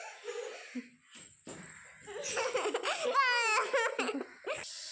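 Small child laughing and squealing, loudest about three seconds in as a high, wavering giggle, with a few light knocks and short voice sounds before it.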